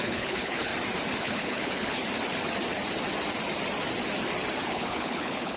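Muddy floodwater rushing down a street as a steady, even rush, fading out near the end.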